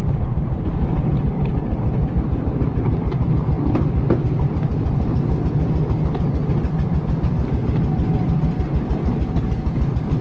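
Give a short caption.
Miniature railway train running along its track: a steady rumble of wheels on rail with a light clickety-clack, and a thin steady whine running through it.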